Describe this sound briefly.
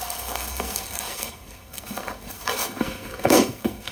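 Tissue paper and plastic wrapping crinkling in several spells as they are handled and pulled out of a cardboard box.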